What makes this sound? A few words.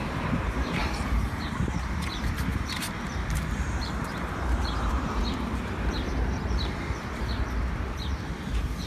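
bird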